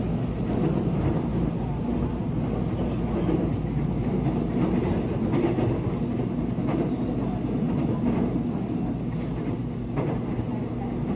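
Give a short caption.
Seoul Subway Line 1 electric train running at speed: a steady rumble of wheels on rail under a low electric hum, with a few sharp clicks over the track late on.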